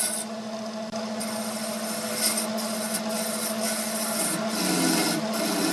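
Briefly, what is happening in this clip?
Hand-held turning tool cutting into a block of wood spinning on a wood lathe: a continuous rasping scrape as shavings peel off. The lathe's motor hums steadily underneath.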